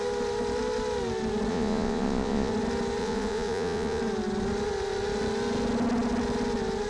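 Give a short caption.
Racing quadcopter's brushless motors and propellers whining steadily.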